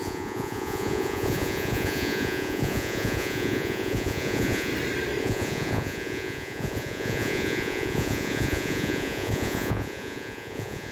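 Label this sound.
passenger train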